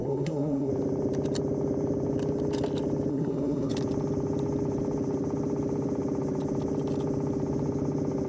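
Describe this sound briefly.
Suzuki 2.5 hp four-stroke outboard motor running steadily at a constant speed, pushing a small wooden boat.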